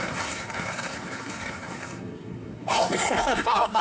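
A steady rushing hiss that cuts off suddenly about two seconds in, then, after a brief hush, a person's loud startled exclamation near the end.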